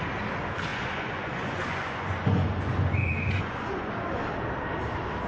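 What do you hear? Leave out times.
Ice hockey game sound in a rink: a steady din of skating, play and indistinct voices.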